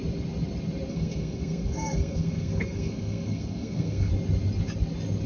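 Jet airliner cabin noise while taxiing: a steady low rumble from the engines and airframe with a faint constant hum.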